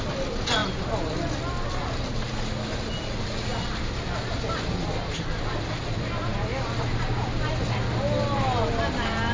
Walking through the traditional market, Small alley
21 July 2015, 08:38